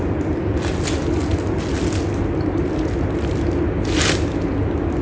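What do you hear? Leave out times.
A plastic bag crinkles in short bursts a few times as soft bread held in it is bitten and chewed, over a steady low hum.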